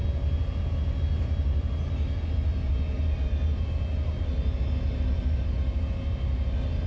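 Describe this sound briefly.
Volvo B7 double-decker bus heard from the upper deck while under way: a deep engine rumble that builds.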